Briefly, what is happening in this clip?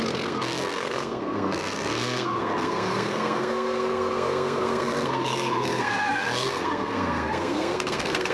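Square-body Chevrolet pickup doing smoky donuts: its engine revs rise and fall over and over while the rear tyres squeal and skid on the asphalt.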